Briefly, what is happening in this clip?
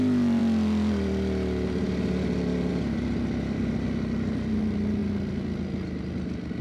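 Ducati Panigale V4 SP2's V4 engine through an Akrapovic slip-on exhaust, heard on the move as the rider works the throttle.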